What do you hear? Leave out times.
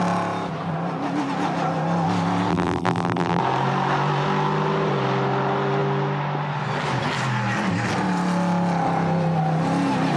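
Ligier JS P3 race car's 5.0-litre Nismo VK50 V8 driven hard, its pitch climbing and stepping back down again and again as it works through the gears.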